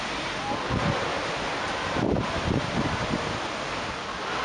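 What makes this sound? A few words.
noise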